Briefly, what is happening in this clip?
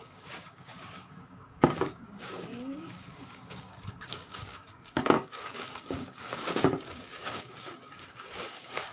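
Plastic packaging crinkling and rustling as parcels are unwrapped by hand, with irregular clicks and knocks of items being handled and set down on a table.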